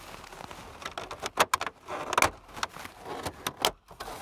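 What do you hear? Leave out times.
Hard plastic dash parts being handled: irregular clicks, knocks and rubbing as the instrument-cluster bezel of a 1999 Dodge Ram is pulled back and the ABS dash cap is pressed down along the dash for a test fit.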